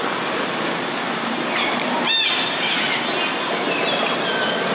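A few short, high chirping calls over steady outdoor background noise; the loudest and clearest comes about two seconds in.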